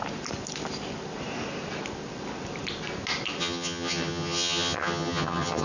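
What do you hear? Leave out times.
Wooden spoon clicking and scraping as it scoops soft agar jelly off a wooden board, with wet mouth sounds of eating.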